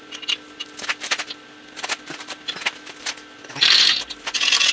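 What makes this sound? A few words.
welder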